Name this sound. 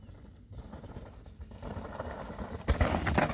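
mountain bike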